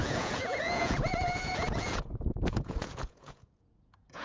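FPV quadcopter's electric motors whining, their pitch wavering up and down through a flip. Then a run of knocks as the drone hits the grass, after which the motors cut out for about a second and spin back up near the end.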